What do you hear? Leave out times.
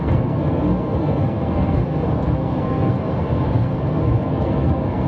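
Steady road and engine noise of a car driving, heard from inside the car.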